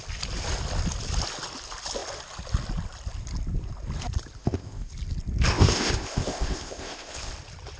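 A large alligator gar thrashing in shallow muddy water, churning and splashing irregularly, with the biggest burst of splashing about five and a half seconds in.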